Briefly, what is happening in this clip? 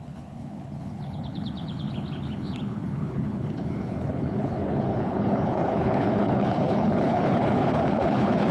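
Audi Q7 3.0 TDI quattro's V6 diesel driving toward the listener.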